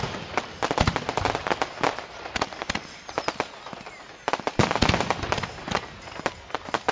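Fireworks display: a rapid, irregular run of bangs and pops from comets and star shells going off, thickening into a denser, louder cluster about four and a half seconds in.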